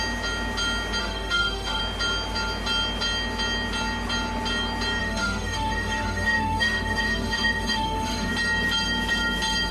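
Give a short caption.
A train passing close by: a low rumble with several steady high tones over rapid, evenly spaced wheel clicks.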